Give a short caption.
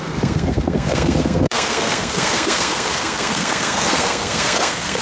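Wind buffeting the microphone aboard a Marieholm IF folkboat under sail, a gusty low rumble.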